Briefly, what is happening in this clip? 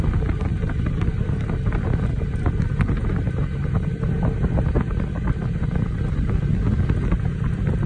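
Motor vehicle travelling along a paved road: a steady low engine hum under wind buffeting the microphone.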